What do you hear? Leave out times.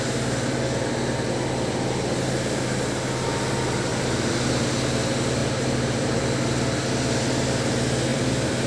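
Automatic carpet-washing machine running steadily.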